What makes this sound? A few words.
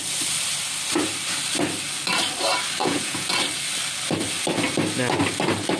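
wok stirring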